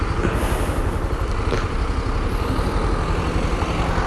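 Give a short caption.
Honda CB 300's single-cylinder four-stroke engine running steadily, idling for most of the time with no revving.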